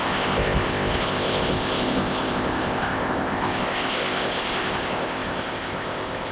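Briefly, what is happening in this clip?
Whitewater rapids rushing steadily around an open canoe, heard on an action camera with some wind buffeting the microphone.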